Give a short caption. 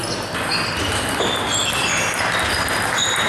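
Busy table tennis hall: ping-pong balls clicking off bats and tables from many games at once, with short high squeaks over a murmur of voices.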